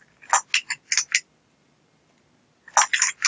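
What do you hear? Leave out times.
Computer keyboard keystrokes.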